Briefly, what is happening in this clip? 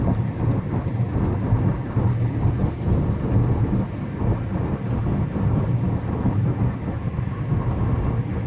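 Steady road and engine noise heard inside the cabin of a moving car: a low, even rumble.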